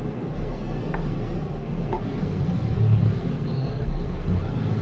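Hands and a silicone spatula working crumbly cookie dough in a glass bowl, with irregular dull low thumps as the bowl is handled and a few faint clicks over a steady low rumble.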